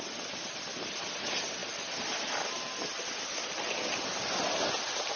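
Steady rushing hiss of wind over the camera's microphone and skis sliding on packed snow while skiing downhill.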